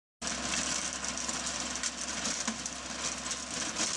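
Riding lawn mower's engine running steadily as it mows clover and grass, a constant low hum under a broad whir. It cuts in abruptly about half a second in.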